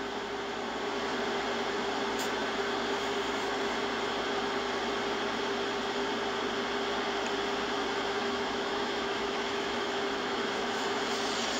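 Steady hiss with a constant low hum tone underneath, even in level throughout: background noise from the live stream's open microphone.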